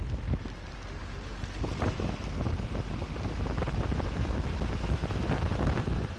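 Wind buffeting the microphone out of a moving car's window, over the tyres' rumble on a rough dirt road, with scattered knocks and rattles from the bumpy surface.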